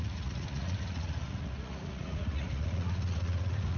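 A steady low engine hum that grows louder in the second half, with faint voices of passers-by under it.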